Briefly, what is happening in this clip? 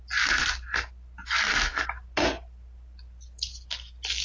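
Plastic scraper rubbed firmly over a sheet of paper laid on a cutting mat, burnishing it down.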